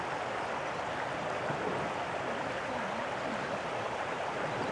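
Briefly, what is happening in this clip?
Steady rush and trickle of moving water, like shallow water running over shingle where the stream meets the sea inlet.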